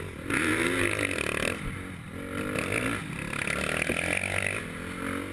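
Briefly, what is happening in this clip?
Dirt bike engine revving up and falling back through the gears.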